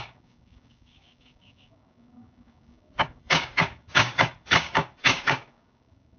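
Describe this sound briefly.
Hammer striking a clamped wooden frame in quick taps.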